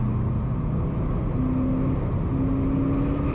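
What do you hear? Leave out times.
Cabin sound of a 2017 Subaru WRX STI's turbocharged 2.5-litre flat-four driven hard.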